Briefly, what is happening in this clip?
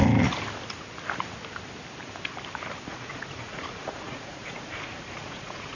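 A dog growling over a shared pile of tortillas, guarding the food from the other dogs. There are three growls.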